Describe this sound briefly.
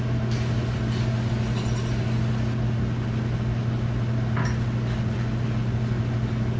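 A steady low electrical hum, with a few faint clicks of a kitchen knife cutting a fish fillet against a cutting board.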